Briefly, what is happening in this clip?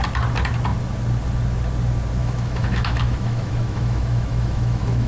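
Typing on a computer keyboard in three short bursts of keystrokes.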